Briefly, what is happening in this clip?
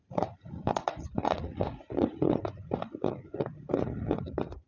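Dry white clay sticks bitten and crunched close to the microphone: rapid, sharp crunches and chewing.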